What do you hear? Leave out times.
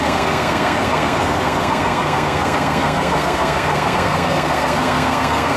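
Heavy diesel earthmoving machinery, a bulldozer and dump trucks, running steadily under load while working soil. Short high beeps come and go over the engine noise.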